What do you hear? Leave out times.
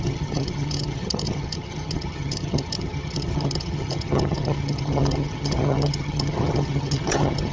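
Bicycle riding on a road: steady wind and tyre noise, with irregular sharp clicks and rattles from the bike.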